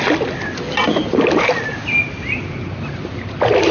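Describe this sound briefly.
Hooked carp splashing and thrashing at the water's surface in several short bursts as it is played toward the landing net.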